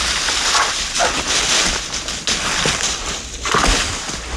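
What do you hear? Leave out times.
Dry branches and dead brush crackling and rustling as a cut branch is dragged through a pile of brush, with many small snaps.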